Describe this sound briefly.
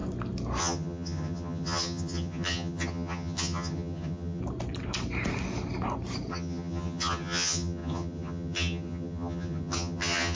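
Close-up chewing and biting of a chicken wing: scattered wet mouth smacks and crunchy clicks, with a faint steady hum underneath.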